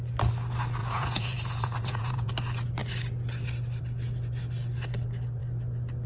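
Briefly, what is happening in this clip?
Small metal binder rings of a mini clear plastic three-ring binder snapping open and shut in a series of sharp clicks, between crinkly rustling of clear plastic and paper pages being handled.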